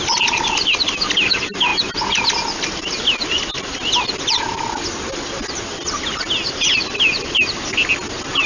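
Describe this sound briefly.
Wild birds calling together.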